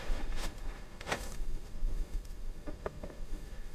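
Handling noise: a fabric bean bag rustles as a big telephoto lens mounted on a frying-pan ground pod is lifted off it and set on a metal table. There is a sharp knock just over a second in and a few light clicks near the end.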